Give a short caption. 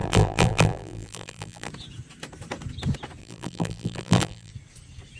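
A hatchet knocking on a bamboo chair frame.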